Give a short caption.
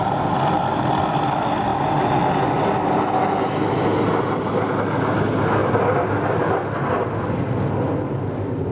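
A Fendt 820 Vario tractor's diesel engine runs under load as it pushes snow with its front folding plough.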